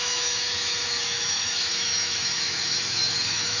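Steady background noise with a faint, even hum underneath and no distinct knocks or strokes.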